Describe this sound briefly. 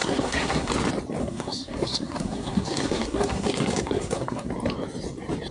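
Hooves of a flock of ewes trotting past on packed dirt: a dense, irregular patter of many small hoof-falls.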